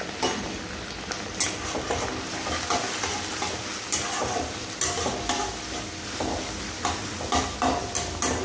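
Chopped onions sizzling in hot oil in a metal kadai while a flat metal spatula stirs them. The spatula's scrapes and knocks against the pan stand out as sharp clicks over the sizzle, coming more often near the end.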